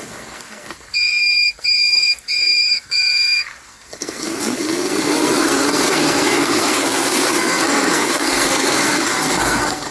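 LandXcape LX790 robotic lawn mower giving four short, even beeps, then its blade motor spins up with a rising whine and runs steadily as it cuts through tall weeds.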